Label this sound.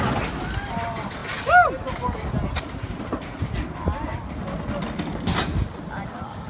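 roller coaster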